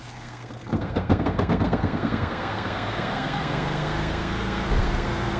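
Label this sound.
washing machine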